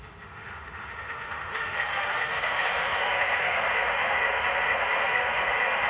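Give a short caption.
Lionel RailSounds 5.0 sound system in an O-gauge model DDA40X diesel locomotive playing its diesel air horn sound in five blasts, the third one long, through the model's speaker.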